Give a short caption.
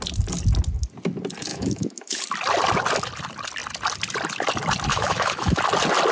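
A few sharp clicks and knocks.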